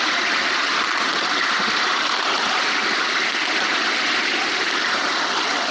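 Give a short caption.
5-inch gauge model of a Class 52 'Western' diesel locomotive running along the track, heard from on board: a steady rushing run noise with occasional sharp clicks.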